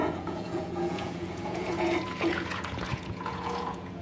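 About a litre of milk poured in a steady splashing stream into a nonstick kadai, filling the pan.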